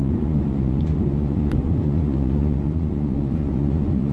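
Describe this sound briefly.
Steady airliner cabin noise during the climb after takeoff: an even, low rumble of the jet engines and rushing air heard inside the cabin.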